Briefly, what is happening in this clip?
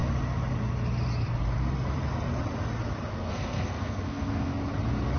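Diesel engines of large wheel loaders, among them a Cat 980, running together and revving up and down in turns as the machines lift and work their buckets while loading a dump truck.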